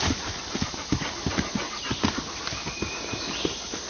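Hoofbeats of a warmblood-cross horse cantering on grass, a run of uneven knocks.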